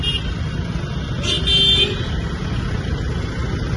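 Dense city road traffic: a steady rumble of engines and tyres with vehicle horns honking, a short honk just after the start and a longer, louder one about one and a half seconds in.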